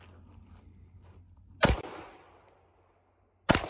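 Two 9mm pistol shots from a Glock 34 Gen5, a little under two seconds apart, each trailing off in a short echo.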